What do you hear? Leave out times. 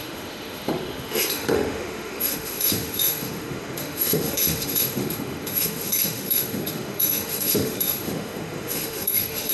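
A heavy curved knife chopping through a kingfish into a wooden log chopping block, cutting it into steaks.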